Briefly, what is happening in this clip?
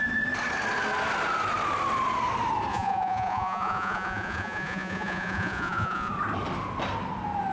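Fire engine siren. First come a few short whoops, each jumping up and sliding down in pitch; they stop abruptly.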